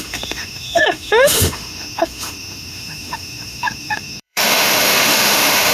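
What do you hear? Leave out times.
Night insects trilling steadily in high tones, with a string of short sharp yips from a fluffy white puppy.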